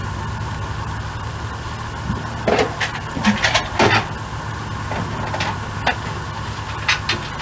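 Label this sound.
rumble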